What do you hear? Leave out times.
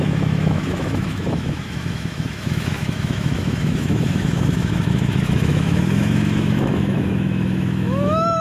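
Motorcycle engine running while riding, with wind noise over the microphone.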